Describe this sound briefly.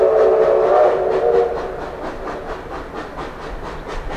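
Canadian National 2-8-2 Mikado No. 3254's steam whistle blowing the grade-crossing signal.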